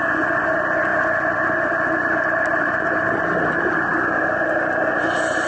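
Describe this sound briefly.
Underwater sound picked up by a diver's camera: a steady, muffled rushing noise.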